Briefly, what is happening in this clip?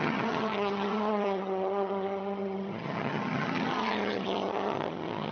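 Several race cars accelerating past one after another, their engine notes overlapping. Each note climbs and drops back with every upshift.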